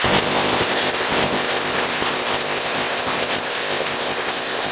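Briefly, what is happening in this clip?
Heavy downpour drumming on a tent, a dense crackling hiss.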